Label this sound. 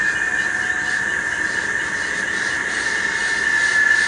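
insects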